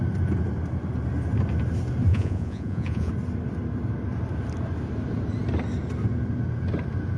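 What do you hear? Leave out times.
Car driving, its steady engine and road noise heard from inside the cabin.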